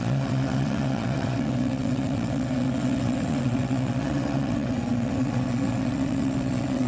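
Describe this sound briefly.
Heavy diesel engines of a mining excavator and haul truck running steadily while a truck is loaded.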